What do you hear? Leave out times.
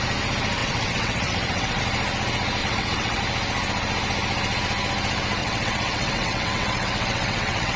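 Large band sawmill running steadily while sawing Wadang timber, its blade and drive making a continuous machine drone.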